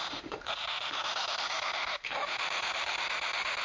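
P-SB7 spirit box sweeping through radio stations, heard through an external speaker: a loud, steady hiss of static broken by a few sharp clicks, the first about half a second in.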